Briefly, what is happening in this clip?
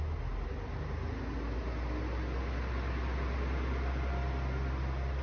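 JR Kyushu KiHa 47 and KiHa 147 diesel railcars pulling away from a platform, their diesel engines running under power and growing louder as the cars move past.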